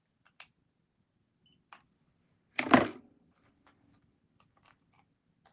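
Handling and movement noise close to the microphone: one short, loud rustle about two and a half seconds in, with scattered light clicks and taps before and after it.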